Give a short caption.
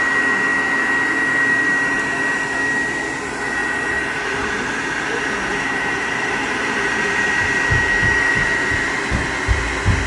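Handheld hair dryer running steadily, blowing air, with a steady high-pitched whine.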